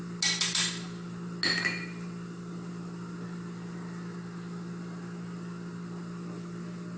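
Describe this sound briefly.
A spoon clinking and tapping against a glass chopper bowl and small dishes as seasonings are spooned in.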